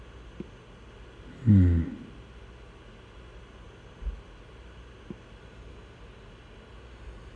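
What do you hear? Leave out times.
Scattered light taps and clicks of a stylus on an iPad screen over a faint steady computer-fan hiss.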